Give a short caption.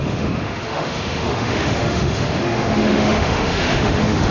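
Military aircraft engines during low passes overhead: jet noise and the drone of World War II propeller fighters, a P-51 Mustang and a twin-engine P-38 Lightning.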